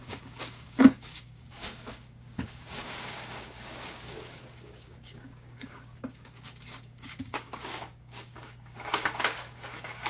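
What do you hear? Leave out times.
Packaging of a Topps High Tek baseball card box being opened: plastic wrap and foil wrapper crinkling and tearing in repeated rustling spells.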